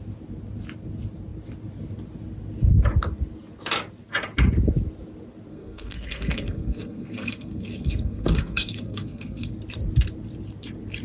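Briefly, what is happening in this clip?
Slime and a water-bead mesh stress ball being squeezed and pressed by hand, giving irregular wet crackles, pops and clicks.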